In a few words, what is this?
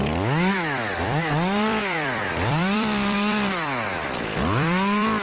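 chainsaw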